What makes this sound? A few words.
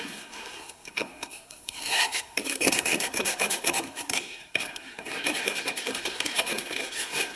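scrubbing brush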